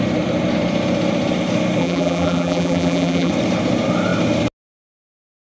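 Desktop PC running with its case open: the steady hum and whir of its cooling fans and spinning hard drives, which cuts off suddenly near the end.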